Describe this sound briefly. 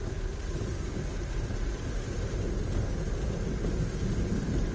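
Car driving in heavy rain, heard from inside: steady road and tyre rumble with the hiss of rain on the body and windscreen.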